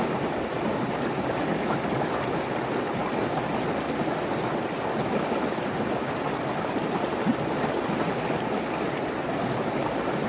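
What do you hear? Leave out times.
Mountain stream rushing and splashing over rocks in small cascades: a steady, unbroken rush of water.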